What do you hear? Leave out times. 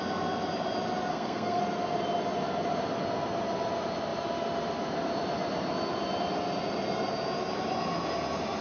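Class 66 diesel locomotive's EMD two-stroke V12 engine running with a steady drone as it passes slowly.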